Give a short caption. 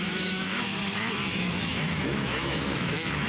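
Several 85cc two-stroke motocross bikes revving up and down continuously as they ride the track, their engine notes overlapping and rising and falling with the throttle.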